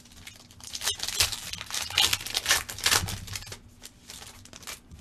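Foil wrapper of a trading card pack crinkling and tearing as it is ripped open by hand. It is loudest from about a second in until past three seconds, then trails off into lighter rustling.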